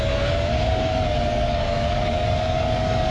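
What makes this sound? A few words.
quadcopter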